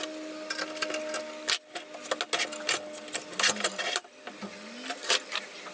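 Irregular clicks and clanks of steel parts being handled: a drill press table with a steel arc C-clamped to it is turned over and set down. A faint steady hum runs underneath.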